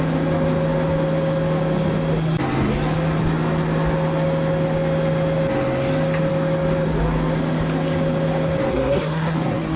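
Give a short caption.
Simulated CNC milling machine sound from virtual-machine software running a program in auto mode.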